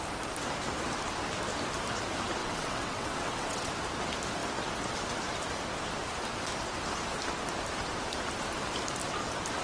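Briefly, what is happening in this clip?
Recorded steady rain: a constant hiss of rainfall with many individual drops ticking through it.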